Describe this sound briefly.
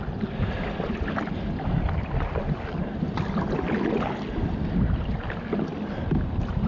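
Kayak paddle strokes: the blades dipping and splashing in the water with scattered drips, and water washing along the folding kayak's hull.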